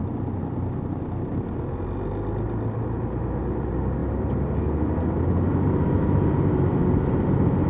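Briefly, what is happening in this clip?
Detroit Diesel Series 60 diesel engine of an MCI D4000 coach heard on board, running steadily.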